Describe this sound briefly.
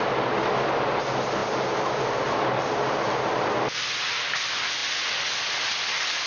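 Steady rushing air noise of a paint spray booth's ventilation.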